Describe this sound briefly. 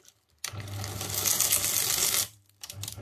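Paper shredder (model 67Cs) motor running as it cuts through thin plastic film and an LCD panel from an old DVD player.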